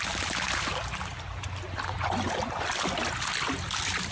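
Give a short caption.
A dog splashing and sloshing through a shallow stream.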